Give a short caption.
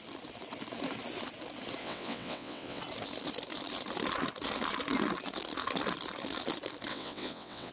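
Steady clatter and rattling from a bike-mounted camera while a cyclo-cross bike rides over bumpy grass and dirt, with tyre and drivetrain noise mixed in.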